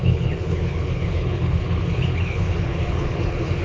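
Low, steady engine drone with faint short bird chirps over it.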